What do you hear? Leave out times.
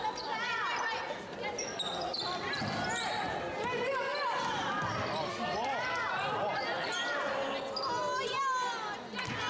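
Live basketball game sound in a gymnasium: a basketball dribbling on the hardwood court amid the calls and chatter of players and spectators, echoing in the large hall.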